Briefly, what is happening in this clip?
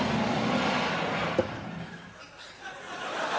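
Theatre audience laughing.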